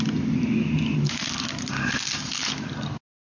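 Cellophane gift wrap crinkling and crackling as it is handled, with several sharp crackles in the second half. The sound cuts off abruptly about two and a half seconds in.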